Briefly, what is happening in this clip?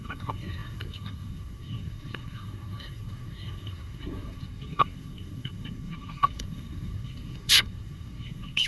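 Young chickens clucking and chirping in short, scattered calls, with a few sharp clicks.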